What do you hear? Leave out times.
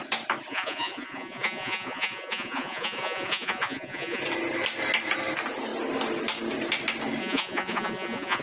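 Wooden mallet striking a wood-carving chisel as it cuts into a wooden door panel, a quick irregular run of sharp taps.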